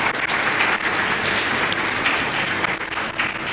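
Audience applauding in a hall, a dense spatter of hand claps that swells at the start and thins out near the end.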